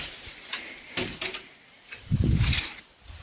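Handling noise of a phone camera carried while walking: a few faint clicks, then a short low rumble about two seconds in.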